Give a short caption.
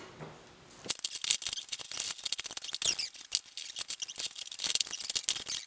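Steel gears and shift forks of a six-speed manual transmission clinking and rattling against each other and the case as they are wiggled into place.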